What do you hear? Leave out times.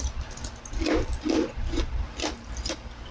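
Close-miked chewing and mouth smacking while eating by hand: a string of short, irregular wet smacks and clicks.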